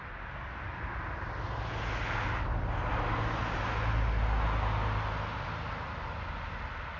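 A road vehicle passing nearby with a tyre and engine rush. It swells to its loudest about halfway through, with a deep low rumble at the peak, then fades.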